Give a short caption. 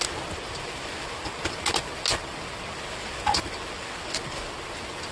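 Small wooden jigsaw puzzle pieces clicking and tapping against each other and the table as they are picked up, shuffled and set in place: scattered sharp clicks.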